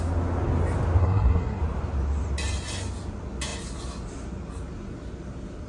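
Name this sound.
spoon in saucepan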